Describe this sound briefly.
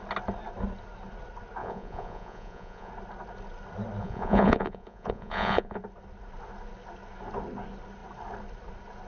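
Wind and rushing water on a 49er skiff sailing fast through chop, with a low steady hum underneath. The hull now and then slaps into waves with sharp knocks.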